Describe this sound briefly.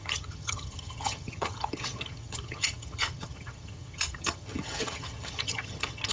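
Close-up chewing and biting of a crispy Nashville hot fried chicken slider and fries, with many sharp crunches of the fried breading.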